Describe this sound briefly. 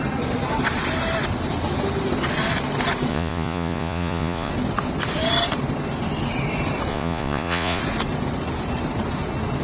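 Steady low rumble of workshop background noise, with about a dozen sharp clicks and knocks at irregular moments from the electric scooter and its parts being handled.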